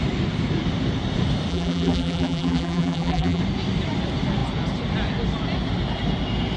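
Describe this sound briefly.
Vintage railway passenger coaches rolling past on the rails.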